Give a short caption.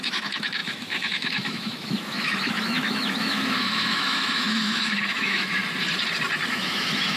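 Griffon vultures squabbling at a carcass.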